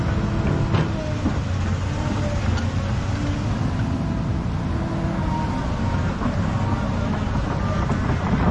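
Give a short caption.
Kobelco SK250LC excavator's diesel engine running under load with a steady hydraulic whine as the machine tracks and swings, with a few clanks.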